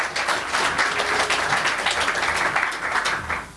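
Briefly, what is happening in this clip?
Audience applauding.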